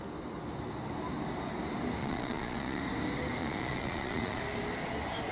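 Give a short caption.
A train on the tracks.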